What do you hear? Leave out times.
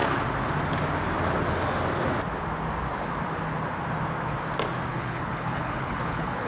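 Skateboard wheels rolling on pavement, with a handful of sharp clacks of the board popping and landing.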